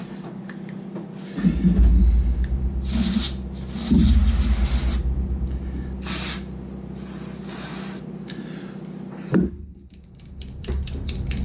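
Aerosol can of silicone lithium grease sprayed through its straw in four short hisses onto a seatbelt buckle's spring and switch mechanism, lubricating it. A sharp click follows near the end.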